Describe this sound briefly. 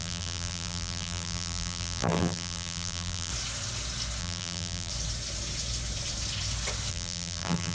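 Black pepper being added to a pot of green beans.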